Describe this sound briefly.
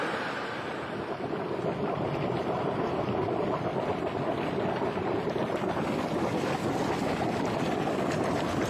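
Volcanic boiling spring churning and splashing, with steam rushing out of the vent.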